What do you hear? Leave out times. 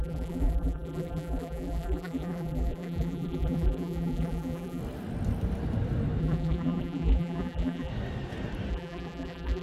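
City street ambience: a steady low rumble of road traffic with passers-by in the background.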